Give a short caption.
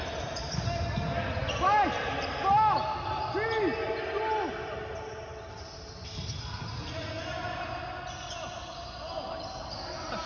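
Basketball game on a hardwood court: the ball bouncing on the floor, sneakers squeaking and players' voices calling out, echoing in a large gym.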